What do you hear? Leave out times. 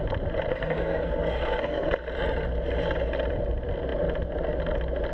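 Steady engine-like drone of the vehicle being ridden along a snow-covered road, heard from a camera on its handlebars, holding an even pace with a few light clicks.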